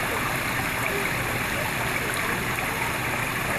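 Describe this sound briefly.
Steady rush of water running in a rock-edged garden pond's water feature.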